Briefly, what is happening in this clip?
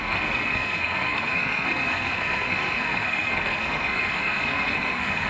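Single-cylinder engine of a junior champ kart running hard under race load on a dirt oval, heard up close from on board, holding a steady, high-pitched note.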